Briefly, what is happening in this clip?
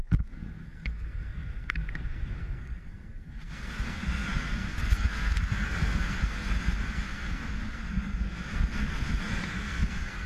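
Atomic Twins skis hissing and scraping over groomed snow while wind buffets the camera's microphone in a steady low rumble, with a few sharp knocks.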